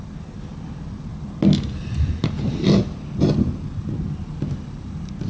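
Handling noises: one sharp knock about one and a half seconds in, then a few soft scuffs, as a hand sets a baby horned frog down on the floor beside another.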